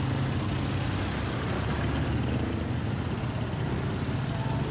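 Small motorcycle engine of a motorcycle-and-sidecar tricycle running steadily close by, a low, even hum.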